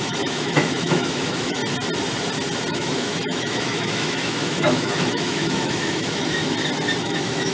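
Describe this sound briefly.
Inside a Kotoden 1300 series electric train car (the ex-Keikyu 1000 type), a steady mechanical rumble.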